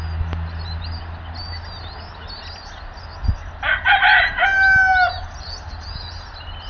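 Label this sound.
rooster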